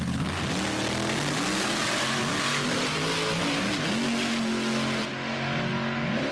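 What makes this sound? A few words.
drag car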